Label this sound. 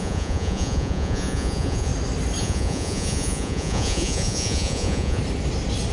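freight train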